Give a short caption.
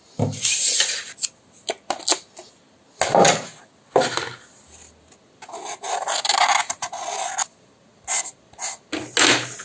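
Adhesive tape being pulled off its roll and torn, in a series of short, separate rasping bursts.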